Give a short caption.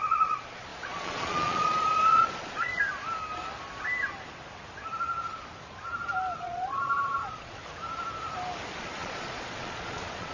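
Common loons calling: a long, slightly rising call.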